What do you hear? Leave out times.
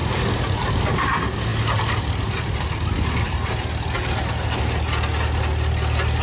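Farmall M tractor engine running steadily.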